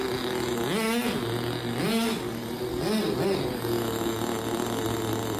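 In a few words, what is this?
RC car engine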